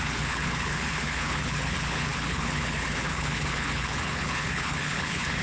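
Steady background hiss with a low hum underneath, unchanging throughout, like a running fan or air conditioner; no distinct eating sounds stand out.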